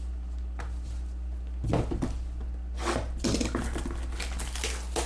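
Trading-card pack wrapper and cards being handled: crinkling and rustling with a few sharp taps, starting about one and a half seconds in. A steady low hum runs underneath.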